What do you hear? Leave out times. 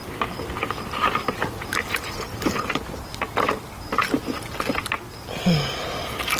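Cut flower stems and dry echinacea seed heads being handled and sorted.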